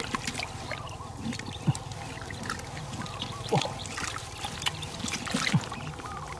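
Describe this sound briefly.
A hand groping in a wet, muddy hole in the ground.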